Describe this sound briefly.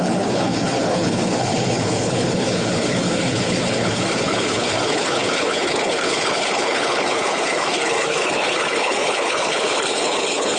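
1/16-scale RC model tanks running: a steady mechanical drone from their electric drive and simulated engine sound units.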